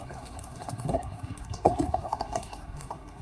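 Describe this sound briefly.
Water filling a large plastic water bottle, with a shifting pitch as it fills.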